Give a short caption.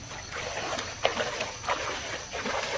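Wooden offcuts knocking together as they are picked up and dropped into a woven bamboo basket: sharp irregular clacks. A steady high insect drone runs behind.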